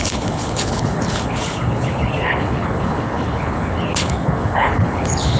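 Outdoor pond ambience with a steady low rumble, a small bird's short chirping phrase near the start and again near the end, and a few short sharp animal calls scattered through, the loudest about two-thirds of the way in.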